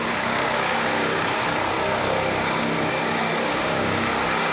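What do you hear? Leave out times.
Helicopter lifting off: loud, steady rotor and turbine noise with a thin high whine above it.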